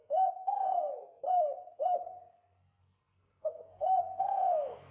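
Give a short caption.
Spotted dove (tekukur) cooing.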